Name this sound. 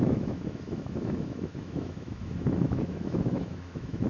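wind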